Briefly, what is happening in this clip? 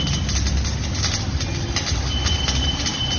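Manual arc welding on steel bars: the arc crackling and sizzling steadily and unevenly, over a low steady hum.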